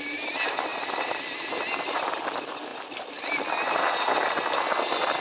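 Bicycle rolling along a woodland dirt trail, with irregular rattling and clicking as it goes over bumps. The rattle grows louder about three and a half seconds in, over a steady high whine.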